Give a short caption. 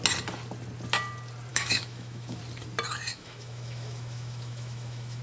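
Metal fork clinking and scraping against a white glass mixing bowl while seasoned carrot chunks are stirred and tossed, some taps ringing briefly.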